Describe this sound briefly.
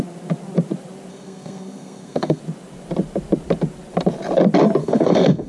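A metal locking bar knocking and rattling against hard plastic toolboxes as it is handled and slid through their lock holes.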